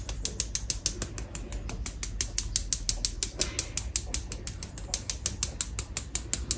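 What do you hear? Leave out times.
Cinnamon shaker jar shaken quickly over the dough.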